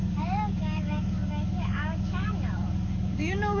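A steady low engine rumble with an even pulse, like an engine idling close by, runs throughout. Voices are heard over it, the clearest near the end.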